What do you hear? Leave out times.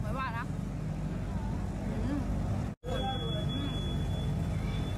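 Busy street ambience: a steady low rumble of road traffic under scattered voices of people nearby.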